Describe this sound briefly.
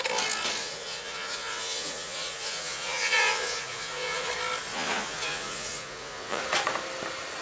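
Knives and a grinding wheel scraping and shaving frozen tuna: a harsh, continuous rasping broken by many sharp scrapes and knocks.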